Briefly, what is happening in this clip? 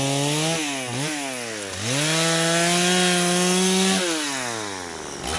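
Small Yamaha two-stroke outboard motor running, its revs swinging up and down again and again.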